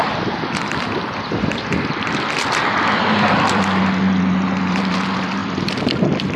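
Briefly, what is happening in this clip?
Road traffic.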